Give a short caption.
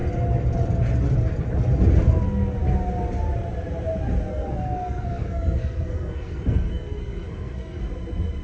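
Rubber-tyred automated guideway train running with a steady low rumble.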